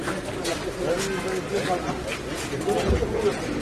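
Crowd of men talking at once outdoors, a steady overlapping murmur of many voices with no single speaker standing out.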